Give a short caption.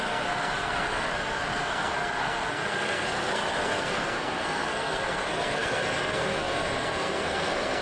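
RK 74 tractor's diesel engine running steadily as the tractor drives across pavement.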